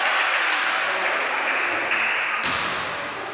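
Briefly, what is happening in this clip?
Volleyball rally in an echoing sports hall: the ball being struck and bouncing, with the sharp knocks ringing off the walls over a din of players' movement and voices.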